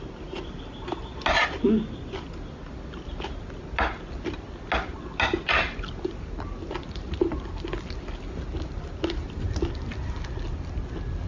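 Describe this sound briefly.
Close-up chewing and wet mouth sounds of someone eating chicken adobo and rice.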